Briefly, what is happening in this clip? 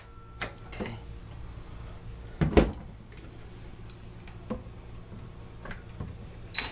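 Sharp mechanical clicks from hand-tool work while fastening a panel.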